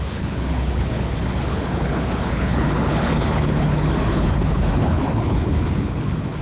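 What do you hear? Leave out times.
Road traffic.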